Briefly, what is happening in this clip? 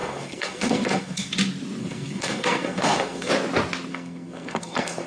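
Irregular light clicks and taps of a die-cast toy car being handled and set down on a glass tabletop.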